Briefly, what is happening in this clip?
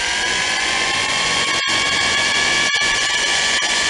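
RC scale helicopter spooling up on the ground.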